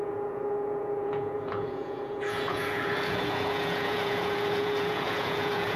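Small electric water pump humming steadily as it drives a continuous flush through a miniature clay toilet with a concealed siphon jet, water swirling and rushing in the bowl. About two seconds in, the rush of water grows louder.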